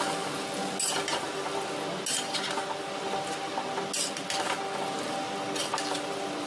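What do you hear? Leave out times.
A spatula stirring chunks of jackfruit and potato in a steaming pot of curry, scraping and knocking against the pan at uneven intervals, several times over, with a light sizzle underneath.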